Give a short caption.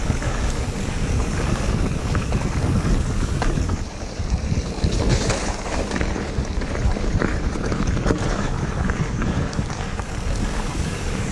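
Mountain bike riding along a dirt singletrack trail: a steady rush of wind on the on-bike camera's microphone mixed with tyre and drivetrain noise, broken by scattered clicks and knocks from the bike over the rough ground.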